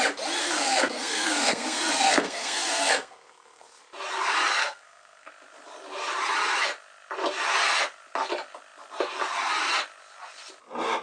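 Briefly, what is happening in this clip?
Hand saw cutting wood in several stretches of rasping back-and-forth strokes, trimming a wooden runner strip flush with the edge of an MDF sled base.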